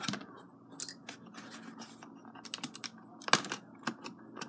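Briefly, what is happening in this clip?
LEGO plastic bricks and baseplate being handled: irregular sharp plastic clicks and clatters as bricks are pressed on and the stand is picked up and moved, over a faint steady low hum.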